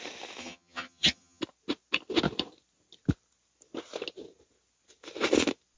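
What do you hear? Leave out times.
Close-miked chewing of soft, sticky mochi rice cakes filled with red bean paste, fruit and whipped cream: wet smacking and sticky mouth clicks coming in irregular clusters.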